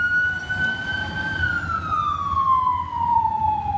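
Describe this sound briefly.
Fire engine's diesel engine running as it pulls out of the station.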